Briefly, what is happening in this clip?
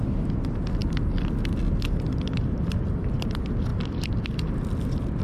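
Wind rumbling on the microphone.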